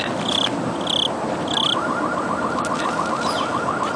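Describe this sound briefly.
Outdoor ambience by a river.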